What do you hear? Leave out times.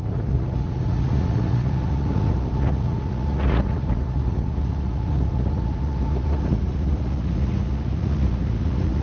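Sportfishing boat running fast: a steady engine drone with the rush of its wake and wind buffeting the microphone.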